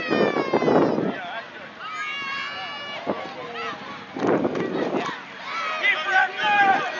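High-pitched voices shouting outdoors: a long call that falls in pitch, then a second held call, and from about five and a half seconds in several voices yelling at once.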